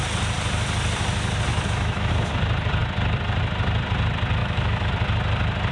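John Deere tractor's diesel engine idling steadily.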